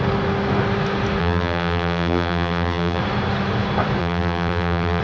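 Steady diesel engine drone of a passing river barge: a constant low hum with a rushing noise over it.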